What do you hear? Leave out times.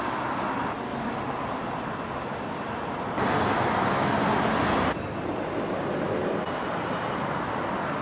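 Road traffic noise: a steady rush of passing cars and buses that changes abruptly in level several times.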